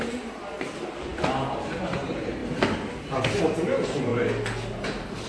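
Footsteps on stairs going down, a few separate steps, with faint voices in the background.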